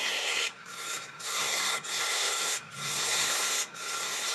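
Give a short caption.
Lathe gouge cutting into a spinning wood blank, a loud scraping hiss of shavings being peeled off. It breaks off briefly again and again as the tool is lifted and set back against the wood, over a thin steady whine.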